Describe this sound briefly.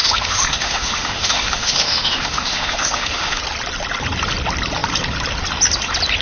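Ladle stirring chocolate syrup in a steel saucepan: the liquid swishes and sloshes steadily as it cooks and thickens.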